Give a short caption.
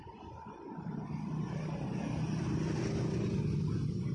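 Road traffic.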